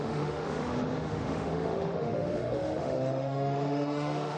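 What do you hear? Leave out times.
Porsche cars driving off one after another and accelerating past, each engine note climbing in pitch as the car pulls away.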